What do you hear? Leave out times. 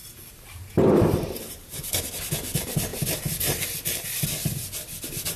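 Rapid back-and-forth hand scuffing with an abrasive on the ATV engine's metal base-gasket surface, wet with WD-40: roughing up the mating surface so the gasket seals.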